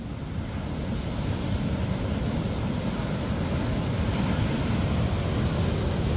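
Ocean surf: waves breaking and washing up a sandy beach in a continuous rush, growing steadily louder as a big wave curls and breaks.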